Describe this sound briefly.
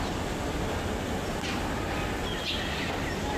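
Outdoor hill-town ambience: a steady background rush with birds calling now and then, ending in a run of quick repeated calls.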